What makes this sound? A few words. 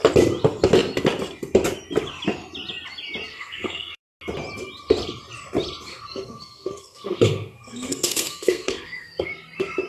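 football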